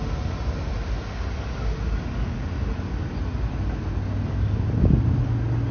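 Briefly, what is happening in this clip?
Staten Island Railway R44 subway train moving slowly along the station platform: a steady low rumble of wheels and motors.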